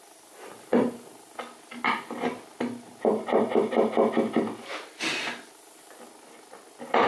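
Wood chisel cutting a hinge mortise into the edge of a chestnut door frame: sharp chops and scrapes, with a quick run of about eight short strokes in the middle and a single sharp chop near the end.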